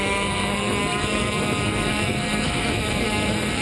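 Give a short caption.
Two-stroke shifter kart engine running hard on track, heard from on board. Its pitch climbs slowly along long pulls, breaking and jumping abruptly a few times.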